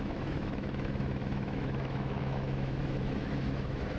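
Helicopter turbine engines and rotors running, loud and steady, with a continuous low hum under the rotor noise.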